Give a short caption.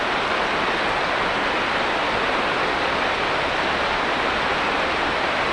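Steady, even rush of a mountain river flowing through the valley.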